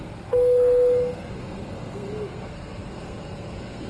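Airliner cabin chime: a single clear tone about half a second in, fading out after about a second, over the steady hum of the cabin air system.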